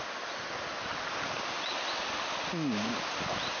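Steady rushing of a stream flowing in the valley below, with a brief low voiced murmur about three seconds in.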